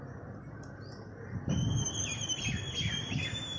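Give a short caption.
Birds chirping outdoors, many short calls, with chickens among the birds present.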